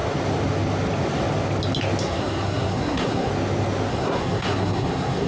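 Cooking oil heating in an iron kadai on a lit gas stove: a few faint crackles and ticks over a steady low hiss, then a sharper knock right at the end.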